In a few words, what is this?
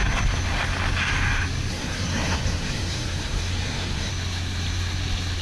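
boat engine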